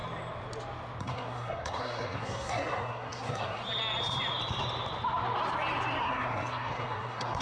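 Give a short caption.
Indoor volleyball hall ambience: irregular thuds of balls being struck and hitting the floor, short sneaker squeaks on the court and indistinct players' voices, over a steady low hum.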